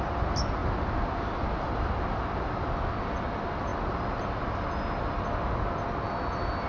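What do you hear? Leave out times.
Steady dockyard background noise: a low rumble with a constant mid-pitched hum and a few faint clinks.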